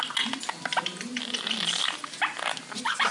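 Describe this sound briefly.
Two quaker parrots making short, soft chirps and squawks, with quick beak clicks and taps on the wire cage top and its toys.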